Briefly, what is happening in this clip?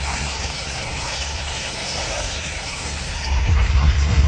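Several birds chirping and singing faintly.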